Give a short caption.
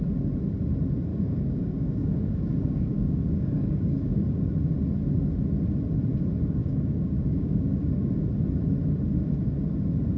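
Cabin noise of a Boeing 737-700 climbing after takeoff, heard from a window seat over the wing: a steady low rumble from its CFM56-7B engines, with a faint steady whine above it.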